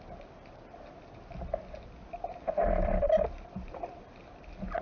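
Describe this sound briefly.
Underwater sound heard through a speargun-mounted camera: scattered clicks and knocks from handling the speargun over a steady hum.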